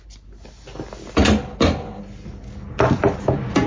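After a quiet first second, a run of sharp knocks and clatters of objects being handled and set down, about half a dozen in all.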